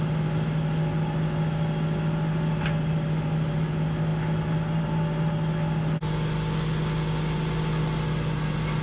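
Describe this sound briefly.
John Deere 8530 tractor's six-cylinder diesel engine pulling a deep subsoiler under heavy load, a loud, steady drone.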